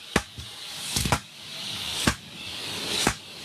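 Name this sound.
balloon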